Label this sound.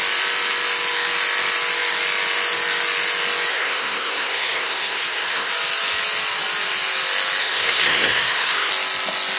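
hair clippers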